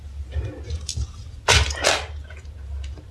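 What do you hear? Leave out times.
Clear plastic compartment bead box being handled, with sharp plastic clicks from its lid and beads shifting inside.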